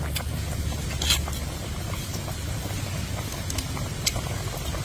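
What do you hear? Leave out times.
Pot of pork legs braising in chili broth at a simmer.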